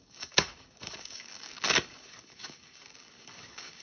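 Thin protective wrapping around leather bag straps rustling and crinkling as the straps are handled and pulled out of their packaging. A sharp crackle comes about half a second in and a longer, louder rustle about two seconds in.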